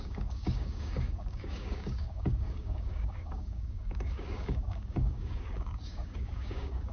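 A low steady rumble in a car's footwell, with scattered light clicks and creaks over it.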